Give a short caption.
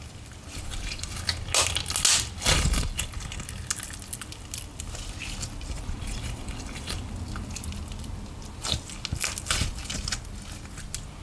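Sprinkle-and-bead-filled slime being squeezed, dug out of a small plastic tub and stretched by hand.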